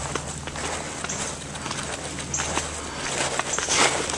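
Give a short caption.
Footsteps of a person walking along a dirt woodland trail: irregular light crunching steps, over a steady low hum.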